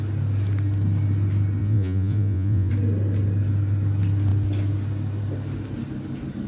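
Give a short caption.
Low, steady hum of a thyssenkrupp passenger lift's machinery heard from inside the car.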